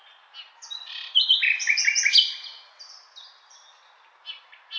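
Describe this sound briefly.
Common nightingale singing.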